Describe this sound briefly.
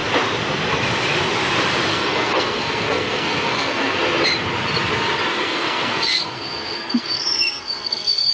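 An old-type JNR electric multiple unit rolls along the platform with a steady rumble, its wheels clicking over the rail joints.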